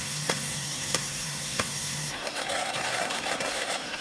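JVC GR-D725 MiniDV camcorder's tape mechanism running with a steady hum, broken by three sharp ticks about two-thirds of a second apart: the rhythmic tick of a cracked gear wheel, a fault that also causes tape drop-outs and lost audio. About halfway the hum cuts out and a rougher mechanical noise carries on.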